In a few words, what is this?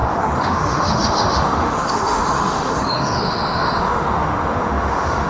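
bird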